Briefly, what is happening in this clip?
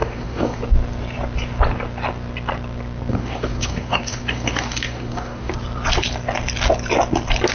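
Close-miked chewing of pizza crust.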